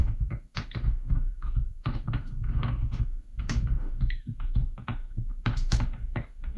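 Stylus tip tapping and clicking on a tablet or pen-display screen as words are handwritten: a quick, irregular run of light clicks.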